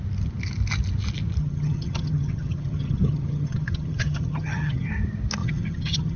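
A brown trout being gutted by hand: wet squelching and small crackly clicks as the innards are pulled and torn from the body cavity, over a steady low rumble.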